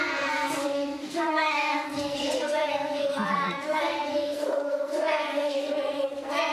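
A group of young children singing together in unison, holding long steady notes with short breaks between words.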